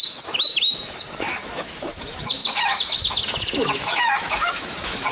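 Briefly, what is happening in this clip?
Birds calling.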